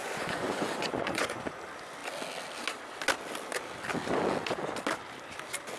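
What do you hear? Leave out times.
Skateboards on concrete flatground: wheels rolling, with sharp cracks of tails popping and boards landing through a run of flip tricks.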